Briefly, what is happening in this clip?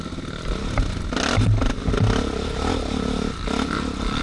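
Enduro motorcycle engine running as the bike is ridden over a rocky dirt track, rising and falling with the throttle, with clattering from the ride and about five sharp knocks along the way.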